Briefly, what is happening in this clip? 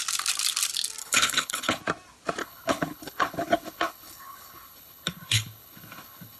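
Packed dust, hair and grit being emptied out of a vacuum cleaner's dust bin onto carpet.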